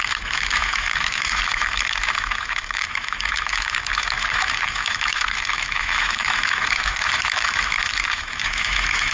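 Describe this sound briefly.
Wind rushing over the microphone and skis sliding on snow during a downhill run.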